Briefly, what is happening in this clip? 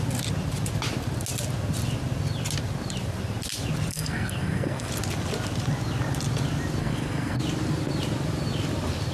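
Sharp clicks and cracks of dry sticks being handled and laid into a stone hearth.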